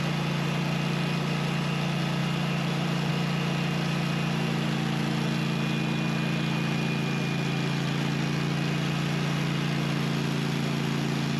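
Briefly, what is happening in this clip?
Portable sawmill's engine running steadily.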